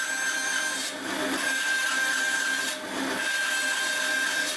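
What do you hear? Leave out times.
Bandsaw running and cutting a thin strip of ash.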